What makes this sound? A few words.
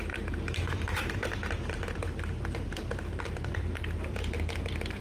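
tapping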